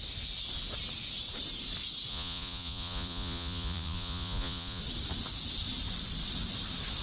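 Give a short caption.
A chorus of cicadas singing steadily at a high pitch, with footsteps thudding faintly underneath.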